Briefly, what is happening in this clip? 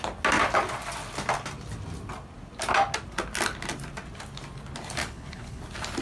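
Metal milk cans clinking and knocking against each other and the floor as they are lifted out of a cardboard box and set down, in a string of irregular sharp knocks.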